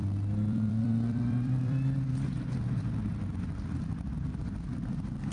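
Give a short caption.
Car engine running through a Pacesetter aftermarket exhaust, steady in between two runs up in revs.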